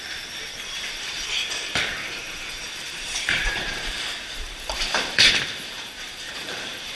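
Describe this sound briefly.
Bowling alley sounds.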